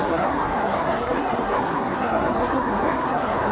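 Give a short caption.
A flock of gulls calling, many short calls scattered over a steady background wash.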